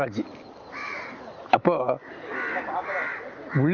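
Crow cawing: several harsh, raspy calls, one about a second in and a few more in the second half. A single sharp click sounds midway.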